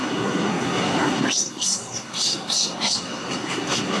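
Baby monkey crying: a rising wail and then a quick run of about five shrill squeals, starting a little over a second in. It is a distress cry from an infant held away from nursing by its mother.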